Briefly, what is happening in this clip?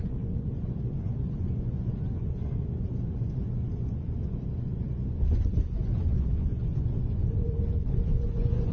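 Cabin noise of an Airbus A330 airliner.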